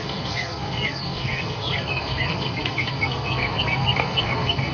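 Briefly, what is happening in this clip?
Insects singing: a steady high-pitched drone with runs of short, quick, falling chirps repeating throughout.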